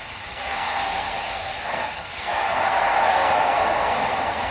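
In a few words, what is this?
radio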